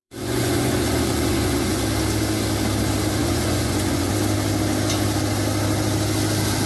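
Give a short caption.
Tractor-driven NVT thresher running steadily while chickpea plants are fed into it: a steady low tractor engine hum under the thresher's whirring drum.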